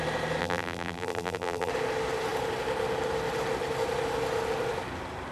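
Motorcycle engine running at steady revs while riding, with road and wind noise. Its note changes slightly about half a second in and then holds steady.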